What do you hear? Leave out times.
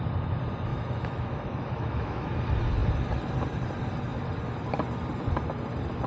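Steady low rumble of outdoor vehicle traffic noise.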